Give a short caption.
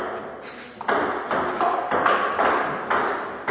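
Table tennis rally.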